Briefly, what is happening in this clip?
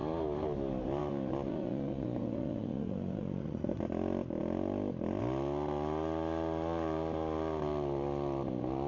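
Mini bike's engine being raced, the revs rising and falling continuously with the throttle.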